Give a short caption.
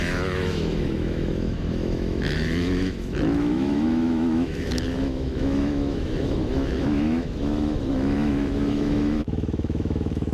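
Motorcycle engines revving, the pitch rising and falling several times.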